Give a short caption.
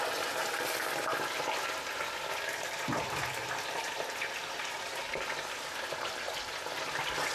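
Raw beef chunks frying in hot oil with browned onions in a steel pot, a steady sizzle, with a wooden spoon stirring and knocking against the pot now and then.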